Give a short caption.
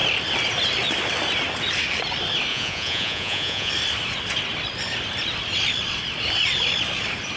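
Many birds calling over one another in a dense, steady chatter of short high chirps, with a few sharp clicks now and then.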